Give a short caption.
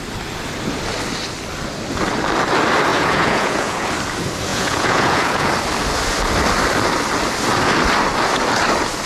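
Skis scraping over hard, somewhat icy snow on a downhill run, mixed with wind buffeting the microphone.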